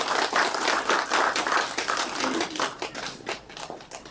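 A small crowd applauding with many hands clapping, the claps thinning out and fading over the last couple of seconds.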